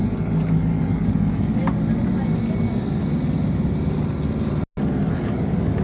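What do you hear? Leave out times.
A vehicle's engine running steadily with road noise, heard from inside the moving vehicle.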